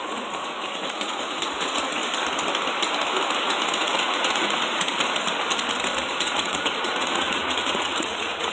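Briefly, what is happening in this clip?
LGB G-scale model train running on its track, heard close up: a steady whirring motor and gear drive with the rattling clatter of the wheels on the rails.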